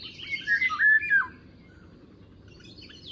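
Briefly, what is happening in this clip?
Birds singing.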